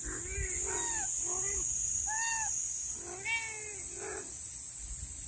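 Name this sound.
cat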